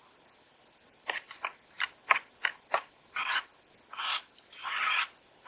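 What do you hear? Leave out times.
Long-handled metal spoon stirring thick soup in a metal camping pot: a run of short clicks and scrapes against the pot's wall and bottom.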